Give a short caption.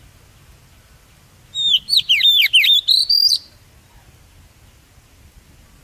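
Oriental magpie-robin singing.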